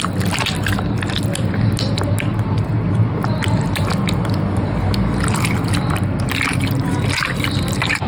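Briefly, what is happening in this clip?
Fingers pressing and squeezing wet, watery slime in a glass bowl: irregular sticky clicks and pops.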